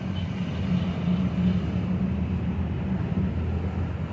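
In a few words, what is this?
boat engine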